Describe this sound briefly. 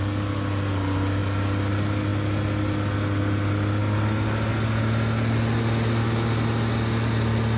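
Timberjack skidder's engine running as the machine drives along a skid trail, heard loud from the operator's seat.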